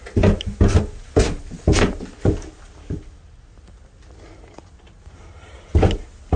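A series of short thumps or knocks, about two a second, that stop for about three seconds and start again near the end.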